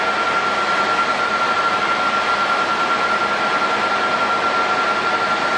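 Jet airliner engines running steadily: an even rush of noise with a steady high whine held throughout.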